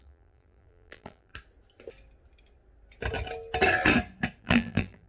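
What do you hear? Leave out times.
Pressure cooker lid being fitted and closed on the pot: a few light clicks.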